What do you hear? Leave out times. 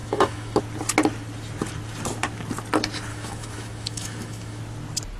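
Handling noise: a scattered run of sharp clicks and taps over a faint steady hum.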